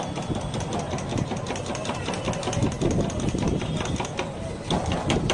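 A metal spoon stirring cold coco inside a glass tumbler, clinking rapidly and repeatedly against the glass over a low background rumble.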